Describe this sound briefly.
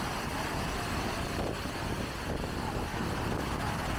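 Surf breaking and washing up the beach, with wind rumbling on the microphone.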